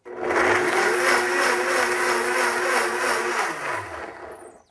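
Blendtec countertop blender blending a smoothie with frozen blueberries: the motor starts about a quarter second in, runs steadily at full speed for about three seconds, then winds down with a falling pitch and stops near the end.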